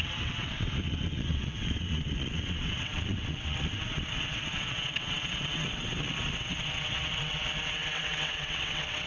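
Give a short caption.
Radio-controlled model motors running steady and loud, a high-pitched drone over gusty wind rumble on the microphone.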